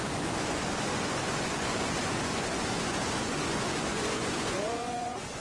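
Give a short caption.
A broad waterfall rushing loudly and steadily.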